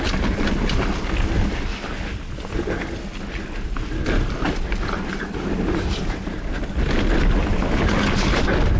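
Mountain bike riding a dirt trail: wind rumbling on the microphone, tyres on dirt and the bike clattering over bumps, loudest in the second half.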